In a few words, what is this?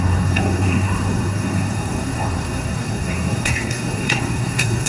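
spoon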